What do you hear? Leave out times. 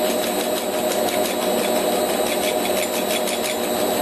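Gear hob on a Rivett 608 lathe cutting a 15-tooth Delrin gear blank, with the stepper motor and belt drive turning the blank. The machine runs with a steady hum and a fast, even pulsing.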